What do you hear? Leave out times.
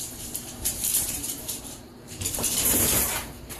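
Schnauzers' paws scuffling and clicking on a hardwood floor during play.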